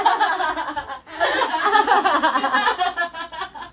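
A young woman laughing hard: two long bouts of rapid, pulsing laughter, the second starting about a second in and trailing off near the end.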